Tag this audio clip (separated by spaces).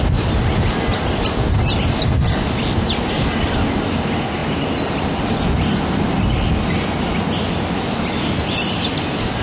field-recording mudflats nature